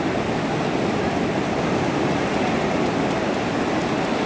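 Ocean surf breaking and washing up the beach: a steady rush of water.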